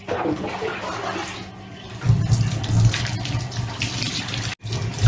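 Water poured from a jug over a shampooed cat to rinse it, splashing and running off into the bathtub.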